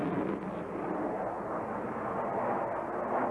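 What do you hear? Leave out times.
Jet noise from a Sukhoi Su-27's twin AL-31F afterburning turbofans as it flies a display overhead.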